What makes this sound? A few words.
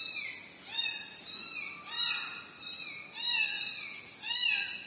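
kitten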